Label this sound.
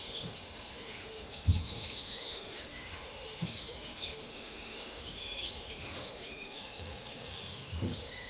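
songbird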